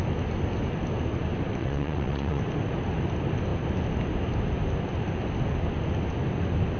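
Steady low rumbling noise of surf breaking along a beach, mixed with wind on the microphone, with no separate events standing out.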